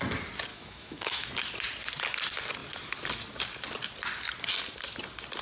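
A small candy wrapper crinkling and crackling in quick, irregular snaps as fingers peel and fold it open.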